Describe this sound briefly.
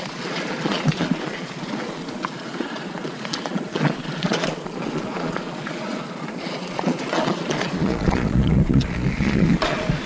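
Mountain bike riding over a dirt forest trail: tyres on dirt and roots, the frame and parts rattling with frequent sharp knocks, and wind on the microphone.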